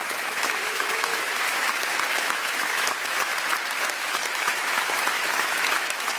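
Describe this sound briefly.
Audience applauding.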